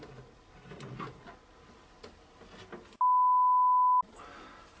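Clicks and rustles from a can of expanding polyurethane foam being sprayed by hand. About three seconds in, a loud one-second censor bleep, a single steady tone, blanks out all other sound and cuts off abruptly.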